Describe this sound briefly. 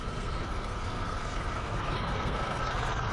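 Minibus engine running steadily as the bus pulls up and idles.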